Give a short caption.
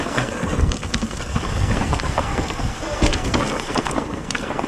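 Mountain bike riding down a steep, dry dirt trail: tyres crunching over loose soil and stones, with a jumble of small knocks and rattles from the bike over the bumps.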